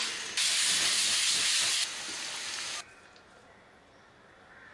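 Loud hissing of food cooking, noodles in a steel pot of rolling boiling water, in short pieces that change abruptly twice. It drops to a faint hiss about three seconds in.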